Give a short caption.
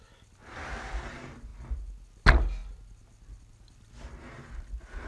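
A heavy 10-inch three-jaw scroll lathe chuck being handled on a workbench.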